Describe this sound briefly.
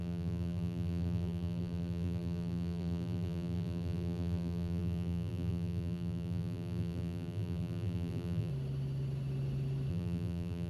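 Helicopter in steady cruise flight, heard from inside the cabin: a loud, unchanging drone from the rotors and turbine, with a fainter high whine above it.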